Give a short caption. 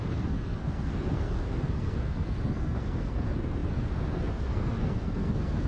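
Steady wind noise on the microphone over the wash of waves on open sea.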